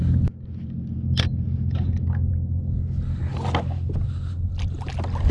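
Water sloshing and splashing around a kayak, with a few sharp knocks and scrapes on the hull and gear, over the steady low drone of a motorboat's engine. The drone drops suddenly about half a second in, and the splashing grows louder from about three seconds in.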